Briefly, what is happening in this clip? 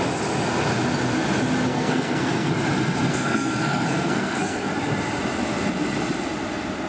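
Two coupled Vagónka Studénka class 460 electric multiple units running past at close range: a steady rolling rumble of wheels on rail, with traction-motor whine that rises in pitch as the train gathers speed.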